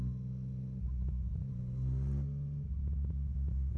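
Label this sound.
motorcycle engine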